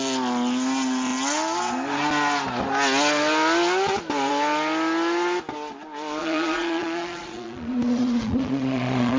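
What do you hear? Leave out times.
Rally cars at full speed on a tarmac stage, engines revving high and dropping back through quick gear changes as each car passes, several times over with abrupt breaks between passes. The first is a Porsche 911 GT3 rally car with its flat-six engine.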